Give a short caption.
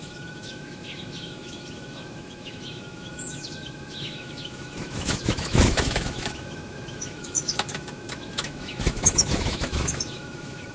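European goldfinches giving faint high twittering chirps, among several brief rushing noises.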